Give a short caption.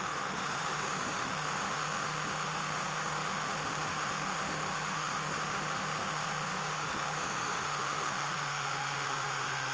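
Motorcycle engine running at a steady cruise under heavy wind rush on the microphone.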